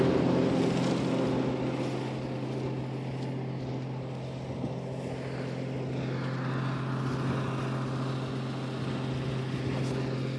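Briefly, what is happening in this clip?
Oliver 1800 tractor's six-cylinder engine running steadily.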